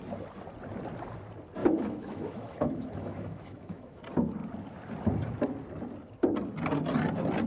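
Small boat being paddled and pushed off through floating sea ice. There are about five irregular knocks and splashes from the paddle against the hull and water over a steady noisy background.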